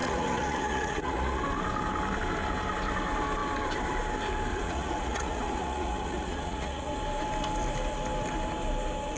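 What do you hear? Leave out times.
Electric 550 motor and gear drivetrain of an HG P408 RC crawler whining as it drives, the pitch rising and falling several times with the throttle, over a steady hiss.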